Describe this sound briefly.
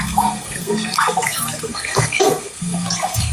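Pool water sloshing and gurgling against a camera held at the waterline, muffled as the microphone dips in and out of the water, with a few sharper splashes.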